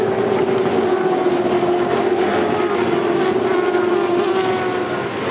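Several V8 Supercar racing engines at high revs as a pack of cars goes by, a steady drone whose pitch slowly falls, with another engine's note rising near the end.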